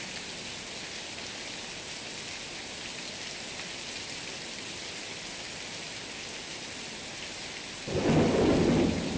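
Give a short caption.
Heavy rain pouring steadily.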